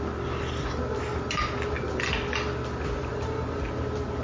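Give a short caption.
A few faint clinks of a utensil against a clear plastic container of fruit and ice, over a steady low hum.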